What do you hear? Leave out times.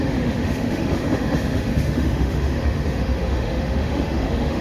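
Cars of a CSX mixed manifest freight train rolling past close by: steady, loud wheel-on-rail noise and rumble from the passing hoppers, tank cars and boxcars.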